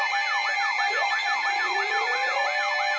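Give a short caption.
Several weather alert radios sounding their alarms at once for a tornado warning.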